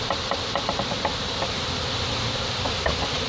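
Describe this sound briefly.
Honeybees buzzing steadily around the hive entrance, a large number of them hovering and flying in front of the box.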